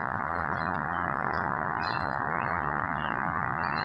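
Small birds chirping sparsely with short, high calls over a steady rushing background noise.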